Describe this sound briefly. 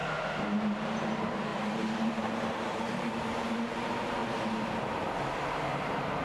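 Sendai Subway Tozai Line linear-motor train running: a steady rumble with a high, steady whine.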